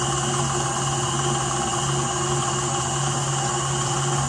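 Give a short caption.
KitchenAid tilt-head stand mixer running at a steady, raised speed, its motor humming as the flat beater turns through thick pound cake batter in the steel bowl.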